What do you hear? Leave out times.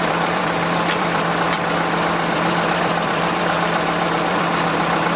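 Old circular sawmill running idle: its engine and spinning blade keep up a steady hum.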